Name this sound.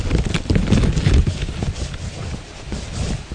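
microphone wind noise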